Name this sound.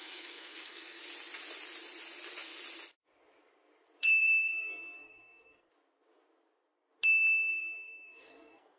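frying fish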